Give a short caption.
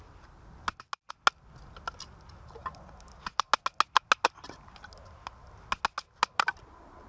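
Sharp clicks of a knife cutting into a wooden stick, in a few short runs of quick strokes.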